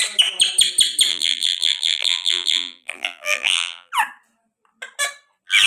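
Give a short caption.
Indian ringneck parakeet chattering and calling: scattered chirps and whistles.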